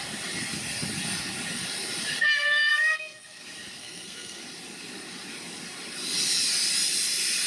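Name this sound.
steam locomotive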